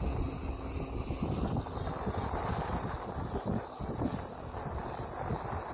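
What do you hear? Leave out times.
Wind buffeting the microphone and tyre rumble on pavement from a moving bicycle, with irregular knocks and rattles and a steady high hiss.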